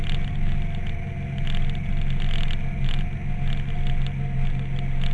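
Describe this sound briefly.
Motorcycle engine running at a steady speed while riding downhill, with wind buffeting and crackling on the bike-mounted camera's microphone.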